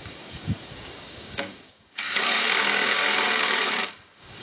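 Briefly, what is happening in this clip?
A few light knocks.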